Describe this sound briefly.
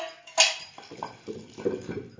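Pestle pounding and grinding wet peanut chutney in a stone mortar.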